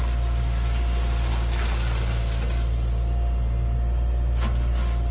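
Cat 303.5 mini excavator's diesel engine running steadily under load with a steady high whine, while its bucket scrapes and digs through gravel stone, giving a few short crunching scrapes.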